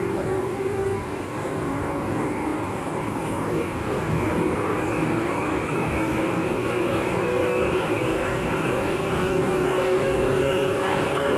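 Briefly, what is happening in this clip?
Tokyu 8500 series electric commuter train heard from inside the car as it pulls away and accelerates. Its traction motors and gearing whine, rising steadily in pitch, over a rumbling running noise with occasional knocks of the wheels over rail joints.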